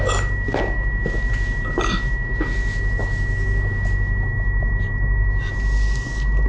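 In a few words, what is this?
drone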